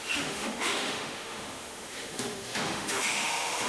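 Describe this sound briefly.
Loose aluminium wing skin panel being pulled and flexed by hand, giving a handful of sharp thumps and sheet-metal rattles.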